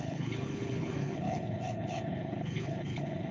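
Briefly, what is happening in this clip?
Motors and gears of a radio-controlled model Kobelco SK200 excavator running as it works its boom and bucket.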